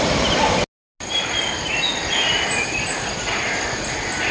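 Outdoor ambience: a steady rushing noise that cuts out briefly about a second in, then a quieter background with small birds chirping several times and a faint, steady, high insect tone.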